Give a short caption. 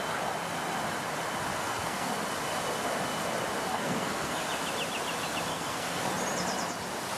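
Steady rushing noise, even and without a rhythm.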